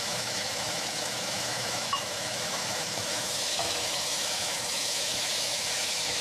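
Raw shrimp and vegetables sizzling in a hot stainless steel wok: a steady frying hiss, with a few light knocks as a wooden spatula stirs them.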